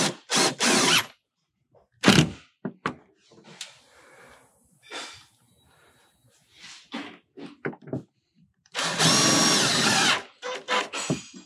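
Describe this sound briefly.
Power drill running in short bursts.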